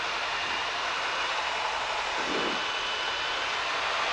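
Steady rushing hiss of a Cessna 172's cabin in flight, engine and airflow noise, with a faint high whine running through it.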